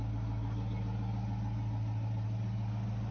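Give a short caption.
1965 Ford Fairlane's 289 V8 idling steadily through its Magnaflow exhaust, warming up just after a cold start.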